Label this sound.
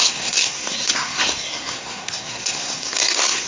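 scissors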